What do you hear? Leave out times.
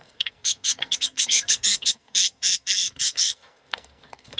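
Caged small birds, Java sparrows and budgerigars, chirping in rapid runs of short, sharp high calls. The calls come in several bursts.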